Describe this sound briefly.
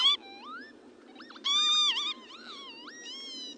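Northern lapwings calling: a quick series of short, slurred calls that rise and fall in pitch, some overlapping, over a faint steady background hiss.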